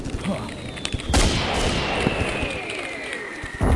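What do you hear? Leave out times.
Battle sounds.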